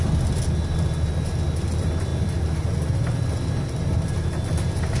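Tour coach's engine and road noise heard from inside the cabin: a steady low rumble.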